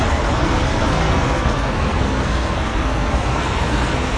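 Soft, steady summer rain: an even hiss of falling rain at a constant level.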